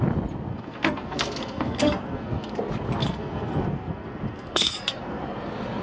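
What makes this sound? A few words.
chain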